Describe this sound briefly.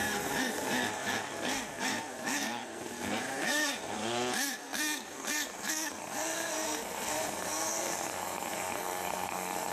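Small two-stroke gas engine of a 1/5-scale RC monster truck running.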